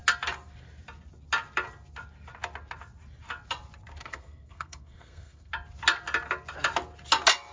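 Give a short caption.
Irregular metallic clicks and clinks of a wrench working at bolts on a small engine's recoil starter, some strikes ringing briefly.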